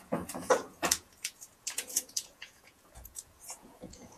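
Plastic sachet of hot pot seasoning paste crinkling in the hand as the paste is squeezed out into a stainless steel pot: a string of small, irregular crackles and clicks.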